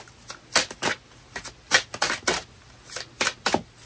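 Hand-shuffling a deck of tarot cards: an irregular series of quick, light snaps and rustles as the cards slide and tap together.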